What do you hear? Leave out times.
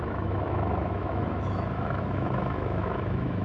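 Leonardo AW139 twin-turbine helicopter running on its helipad, rotor turning, a steady drone that grows gradually louder.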